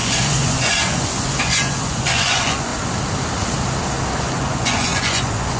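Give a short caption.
Food sizzling on a Blackstone flat-top griddle, with a metal spatula scraping and clacking against the steel cooktop in short, irregular strokes.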